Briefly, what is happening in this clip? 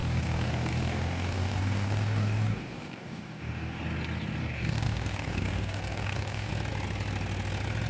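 Tractor diesel engine running steadily as the tractor is driven through a flooded paddy field.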